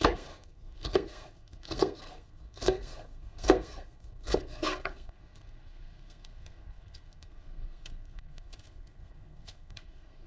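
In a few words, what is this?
knife chopping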